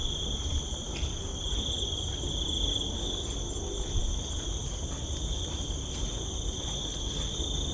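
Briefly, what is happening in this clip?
Steady insect chorus: a continuous high-pitched chirring in several layers, over a low rumble.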